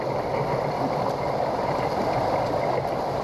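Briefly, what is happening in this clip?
Steady, muffled rushing and splashing of pool water stirred up by a swimmer's strokes, dipping briefly a few times.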